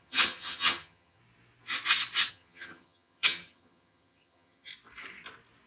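An aerosol oil spray can hissing in several short bursts as it soaks the rusted nuts on an old chainsaw's cylinder cover. Near the end come softer metal clicks as a combination wrench is fitted onto a nut.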